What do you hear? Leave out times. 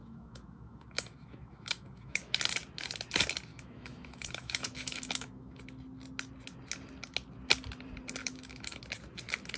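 Foil wrapper of a Pokémon card booster pack crinkling and tearing in short, irregular bursts as it is struggled open.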